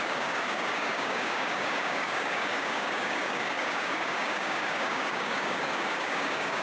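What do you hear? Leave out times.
Waterfall rushing steadily over rocks.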